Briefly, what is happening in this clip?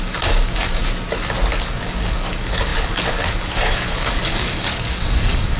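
Plastic shrink-wrap crinkling and crackling in irregular bursts as it is torn off a sealed trading-card box.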